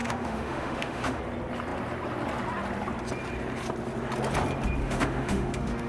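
Magnet-fishing rope being hauled in by hand: scattered light clicks and rubbing against a low steady hum, with a few faint high chirps about four and a half seconds in.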